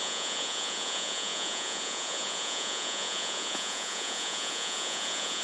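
Steady high-pitched drone of forest insects, an unbroken buzz over an even hiss.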